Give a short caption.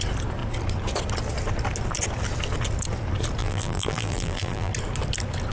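Close-miked eating of whole boiled eggs in masala gravy: biting and chewing with many small wet mouth clicks, and a handful of louder bites spread through, over a steady low hum.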